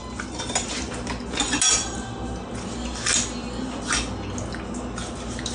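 Kitchen knife working on a raw duck on a cutting board: a handful of scattered clicks and knocks of blade and utensils against the board, the loudest about one and a half seconds in.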